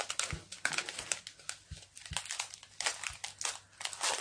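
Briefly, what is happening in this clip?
Small clear plastic bags of diamond painting drills crinkling as they are handled and sorted through by hand.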